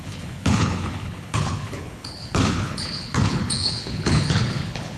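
Repeated dull thuds about once a second, with short high squeaks among them from about two seconds in.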